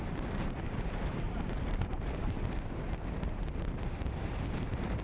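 Wind buffeting the camera's microphone: a loud, unsteady low rumble that runs on without a break.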